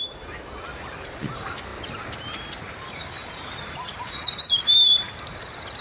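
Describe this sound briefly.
Small birds chirping and calling in short high notes.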